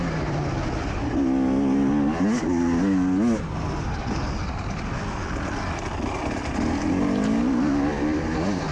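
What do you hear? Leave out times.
Two-stroke enduro motorcycle engine revving hard and repeatedly rising and falling in pitch as the rider opens and closes the throttle and shifts through the gears.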